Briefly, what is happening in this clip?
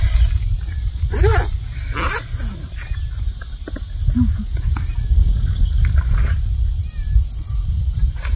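Wind rumbling on the microphone, with scattered rustles and clicks as a backpack is searched through by hand.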